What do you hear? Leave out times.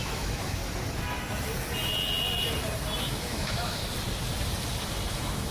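Liver frying in hot oil on a large flat tawa: a steady sizzle, with sharp clicks of a metal spatula striking and scraping the pan.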